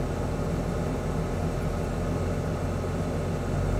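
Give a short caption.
A heavy truck's diesel engine runs steadily, heard from inside the cab as the truck climbs a gravel haul road. It is a continuous low drone with road noise from the gravel.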